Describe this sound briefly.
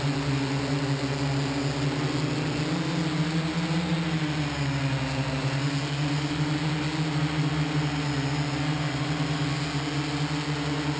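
Multirotor camera drone's electric motors and propellers humming steadily, with a pitch that wavers up and down.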